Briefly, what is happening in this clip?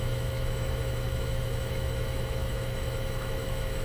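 Steady low electrical hum with a constant hiss and no distinct events: room tone.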